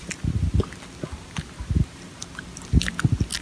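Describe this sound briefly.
A poodle chewing and biting on a snack: an irregular run of many quick, sharp clicks and crunches of its teeth, with a few duller low thuds.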